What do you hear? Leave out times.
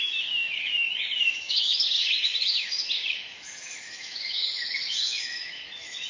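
Many birds chirping and twittering together, a dense chorus of overlapping quick calls that swells and fades.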